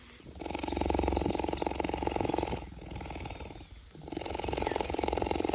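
A cheetah purring steadily while being stroked, a continuous low pulsing rumble in long stretches with a few brief breaks.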